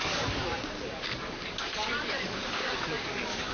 stuttgart, marktplatz, market
weekly market on the central market place - listen to the german schwäbisch accent
soundmap d - social ambiences and topographic field recordings
Stuttgart, Germany